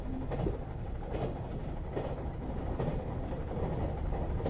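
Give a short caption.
KiHa 187 series diesel railcar running at speed, with a steady rumble and frequent clicks of the wheels over rail joints.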